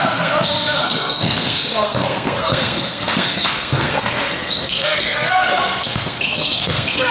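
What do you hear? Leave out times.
Basketball game on a hardwood gym court: the ball dribbled in quick bounces, sneakers squeaking in short high squeals, and players and bench calling out in the background.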